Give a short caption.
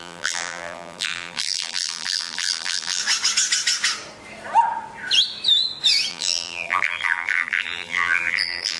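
White-rumped shama singing: a varied, continuous stream of clear whistles, fast trills and chattering notes in short phrases, with two long, dense trilling passages.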